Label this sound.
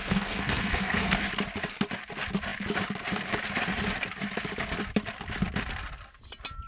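classifier screen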